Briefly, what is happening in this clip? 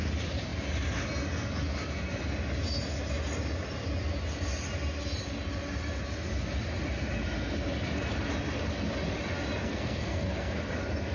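Freight cars of a heavy mixed freight train, boxcars and covered hoppers, rolling past close by: the steady rumble of steel wheels on rail.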